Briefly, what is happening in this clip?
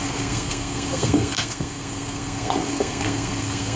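Small metal camera shutter parts and the shutter housing handled on a paper-covered bench: light clicks and taps.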